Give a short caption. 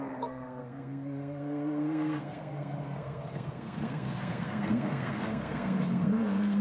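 Rally car engines, among them a BMW E36 3 Series, revving hard and rising and falling in pitch through gear changes as the cars pass at speed, several passes one after another.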